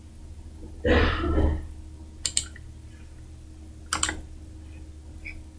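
Computer mouse clicking: a quick double click about two and a half seconds in and another about four seconds in. Just after one second there is a breath out, the loudest sound here, over a faint steady low hum.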